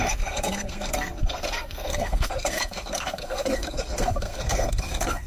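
Irregular metallic clicks, taps and knocks as tools and parts are handled on a small irrigation pump engine that is not running. The two sharpest knocks come about a second and a half and two and a half seconds in.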